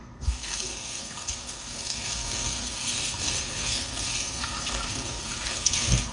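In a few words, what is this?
faucet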